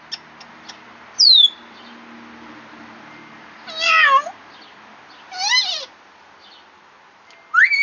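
African grey parrot whistling and calling in separate short phrases. First comes a high whistle that falls steeply in pitch. Then come two wavering calls that slide up and down, a whistle that rises and holds steady, and a quick up-and-down whistle near the end.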